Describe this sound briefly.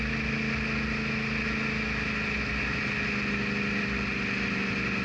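Yamaha R1 sport bike's inline-four engine running steadily while being ridden. Its pitch drifts gently up and down.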